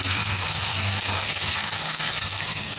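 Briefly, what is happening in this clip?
Sun-dried jowar (sorghum) papad deep-frying in hot oil in a small iron kadai.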